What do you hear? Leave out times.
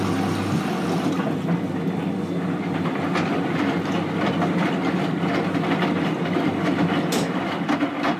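Hotpoint NSWM 843C inverter-motor front-loading washing machine in its wash phase: the drum tumbling a full load of wet clothes, with water sloshing and the motor's low hum coming and going as the drum turns and rests.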